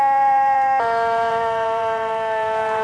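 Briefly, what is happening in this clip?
Siren on a Chicago Fire Department ladder truck going by. It sounds as a loud, steady wail that drifts slowly lower in pitch.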